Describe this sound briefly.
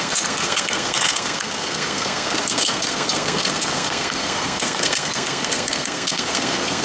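Thick steel plates of a flat-pack folding wood stove clinking and scraping against each other as they are slotted together, in irregular sharp clicks.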